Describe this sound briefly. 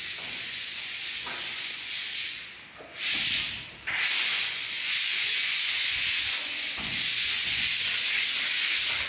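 Sandpaper rubbed by hand over dried wall putty in rapid back-and-forth strokes, a rasping hiss that stops briefly a few times and starts again. The putty is being smoothed and levelled before painting.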